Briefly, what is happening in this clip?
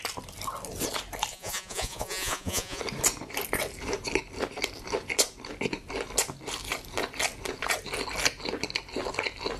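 Close-miked biting and chewing of chewy braised pig's trotter (jokbal), a constant run of quick wet clicks and smacks from the mouth.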